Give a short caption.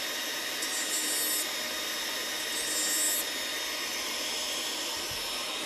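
Foredom flexible-shaft rotary tool running with a steady whine while its small abrasive wheel grinds the tooth edges of a steel Muncie transmission gear in four short rasping passes, deburring dings and high spots off the teeth.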